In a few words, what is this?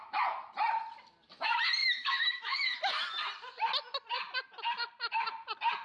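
dog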